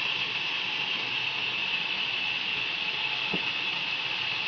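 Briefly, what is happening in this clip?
Band saw resawing a wooden plank into slats: a steady high hiss of the blade running through the wood, louder in a few stretches.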